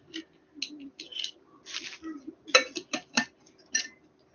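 Light clicks and clinks of a stainless steel tumbler, its lid and a plastic straw being handled, a dozen or so short knocks spread unevenly.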